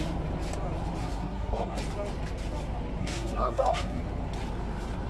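A bus engine idling close by: a steady low rumble that holds even throughout, with brief voices over it.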